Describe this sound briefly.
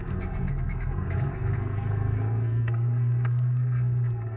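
Side-by-side UTV engine running as it is driven along a bumpy dirt trail, its pitch shifting up and down with the throttle.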